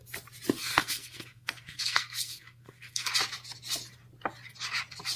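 Pages of a small paper booklet being flipped quickly by hand: a faint run of soft, irregular flicks and rustles, several a second.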